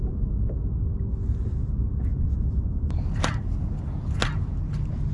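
A cast with a bait-casting rod: a sharp swish about three seconds in, then another sharp sound about a second later, over a steady low rumble.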